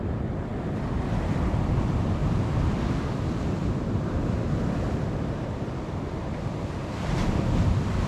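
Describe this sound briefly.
Sea surf breaking and washing up a sandy beach.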